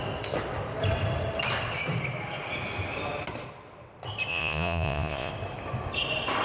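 Badminton doubles play: sharp racket strikes on the shuttlecock and sneakers squeaking on the court floor, with a brief drop in sound just before four seconds in.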